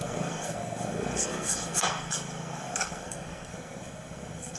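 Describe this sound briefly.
Kitchen knife slicing through a raw peeled potato on a plastic cutting board, cutting slices off its sides, the blade knocking on the board with each cut: several sharp knocks at uneven intervals.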